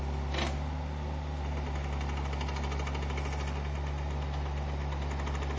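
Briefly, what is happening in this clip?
Mini excavator's diesel engine running steadily while the machine slews and works its boom and arm, with a few sharp clunks from the arm and bucket.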